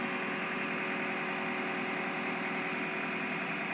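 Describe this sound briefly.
Crawler excavator's diesel engine running steadily.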